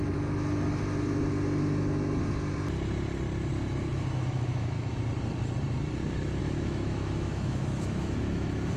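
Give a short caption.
ATV (quad bike) engine running under throttle, heard from on the machine, with a steady mechanical drone.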